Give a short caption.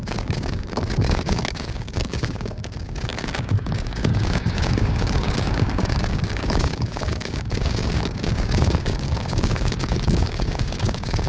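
Wind buffeting the microphone of a moving bicycle.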